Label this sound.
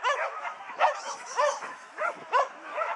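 dog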